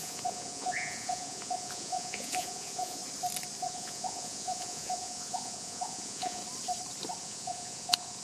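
Outdoor ambience: a steady high drone of insects, with a bird repeating one short note at an even pitch a little over twice a second. A few faint ticks, and one sharp click near the end.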